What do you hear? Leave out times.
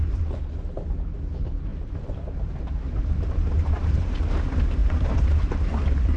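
Open-top Jeep moving slowly along a rocky mountain trail: a low rumble of wind buffeting the roof-mounted camera's microphones mixed with vehicle noise, with scattered clicks and knocks.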